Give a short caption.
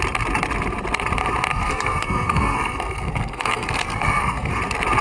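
Mountain bike riding fast down rocky singletrack, heard from a camera on the bike: a continuous clatter of tyres over loose stones and the bike rattling over the rough ground, with wind rushing on the microphone.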